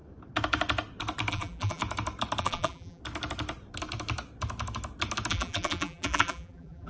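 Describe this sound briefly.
Typing test on a mechanical keyboard with clicky Kailh BOX Jade switches, in a BBOX60 case with MT3 keycaps.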